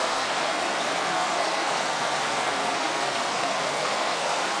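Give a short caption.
Rushing mountain creek water tumbling over rocks.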